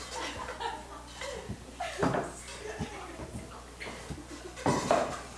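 Metal bowl and pots clattering and knocking, with two louder knocks about one and a half and four and a half seconds in.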